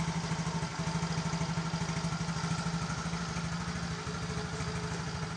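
Yamaha Mio GT scooter's fuel-injected single-cylinder four-stroke engine idling steadily with an even pulse. It is running normally again, its compression restored after the leaking exhaust valve was lapped.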